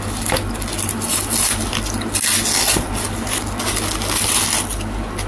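Plastic cling film crinkling and crackling as it is pulled and peeled off a foam food tray, in short, irregular spells.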